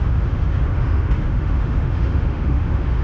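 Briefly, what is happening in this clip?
A diesel locomotive running, with a steady deep engine rumble and train noise.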